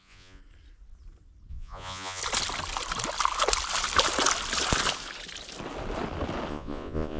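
Water splashing and gurgling around a paddled canoe, starting about two seconds in and easing off near the end.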